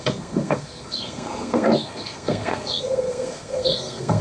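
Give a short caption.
Crinkling and rustling of a large vinyl decal sheet and its backing paper being handled against a car body panel, with a few sharp taps, and small birds chirping in the background.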